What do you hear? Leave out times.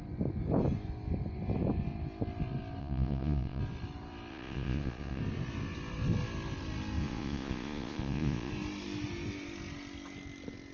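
Saito FG-40 four-stroke petrol engine of a radio-controlled DHC-2 Beaver model plane running in flight overhead, its pitch drifting up and down as the plane passes and the throttle changes, with gusty wind rumble on the microphone.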